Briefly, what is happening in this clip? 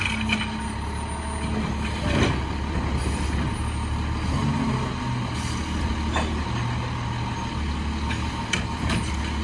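Diesel engine of an Autocar WXLL garbage truck with a McNeilus Autoreach automated side-loading arm, running and revving up and down as the hydraulic arm works. Several sharp clunks and an air-brake hiss come through it.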